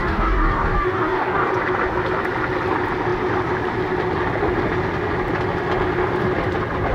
When the large ferry boat that links the small island of Tilos to Piraeus arrives in port, the smaller yachts and fishing boats have to leave their berths while it unloads cars and passengers. this recording captures this process. small boats start engines and leave around 3', Diagoras arrives around 12' and leaves around 23'30". Aquarian audio hydrophone / Tascam DR40